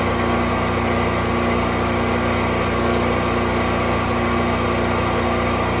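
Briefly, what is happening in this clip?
Portable gasoline generator's engine running steadily under a 3000-watt load of two space heaters.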